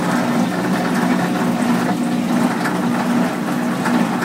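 Saltwater aquarium's water circulation running: steady bubbling and splashing of moving water, with a low, even hum.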